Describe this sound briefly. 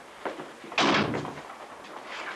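Footsteps on a hard floor.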